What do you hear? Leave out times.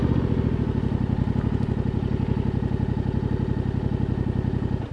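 2021 Yamaha MT-07's parallel-twin engine, through its stock Euro 5 exhaust, running steadily at low revs.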